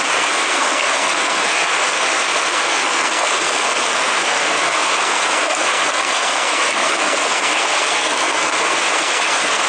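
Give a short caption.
A mountain stream rushing over rocks at a steady level.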